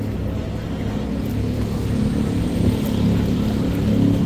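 A motor vehicle engine running close by, a low rumble that grows louder in the second half.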